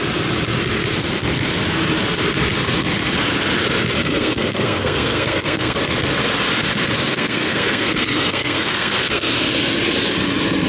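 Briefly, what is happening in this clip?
N-gauge model train, a TOMIX Kintetsu 80000 series Hinotori, running on its track: a whirring hiss of motor and wheels with a stream of sharp little clicks as the wheels cross the rail joints.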